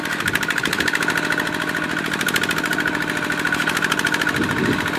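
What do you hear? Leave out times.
Single-cylinder diesel engine of a two-wheel walking tractor running steadily under load with an even, rapid chugging beat, hauling a trailer of rice sacks through deep mud.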